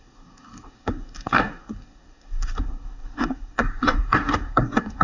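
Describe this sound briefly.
A soldering iron's tip tapping and scraping on a plastic generator cover as metal screen is melted into it: irregular clicks and knocks in quick clusters, with a few louder thunks.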